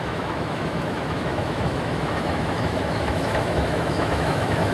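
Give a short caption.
Two steam locomotives double-heading a passenger train run past close by with a loud, rapid, steady clatter of exhaust and wheels.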